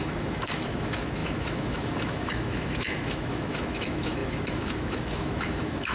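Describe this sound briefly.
A person eating noodles quietly, chewing.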